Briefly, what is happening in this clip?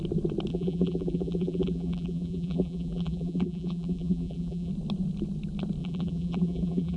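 Underwater sound on a coral reef, heard through a camera's waterproof housing: a steady, muffled low rumble with a constant scatter of faint crackling clicks.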